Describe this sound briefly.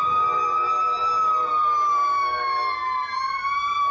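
Several fire engine sirens wailing at once and overlapping.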